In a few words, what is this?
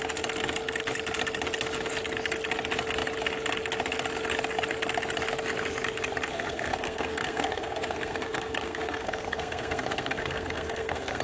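meat grinder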